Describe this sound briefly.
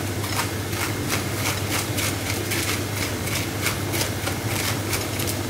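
Raw kadayıf pastry strands being pulled apart and rubbed between fingers: faint, dry rustling with many small ticks of strands snapping, over a low steady hum.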